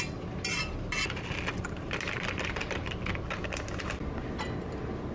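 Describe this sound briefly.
Metal chopsticks clinking and scraping against a stainless-steel saucepan and a ceramic bowl as stir-fried instant noodles are pushed out of the pot.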